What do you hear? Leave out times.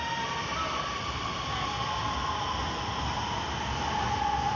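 Orange Line metro train pulling out of the station past the platform screen doors: a steady rumble of the moving train.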